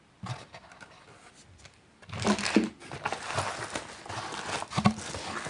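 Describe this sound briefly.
Plastic wrapping and packing material crinkling and rustling as a boxed unit is unpacked from a cardboard carton. It comes in three stretches of handling.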